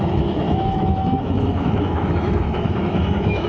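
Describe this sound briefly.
Close-up running noise of an LGB G-gauge garden train headed by a Saxon IV K steam locomotive model: wheels rolling on the brass rails with a steady rumble and clicking over the rail joints, along with the drive motor and gears.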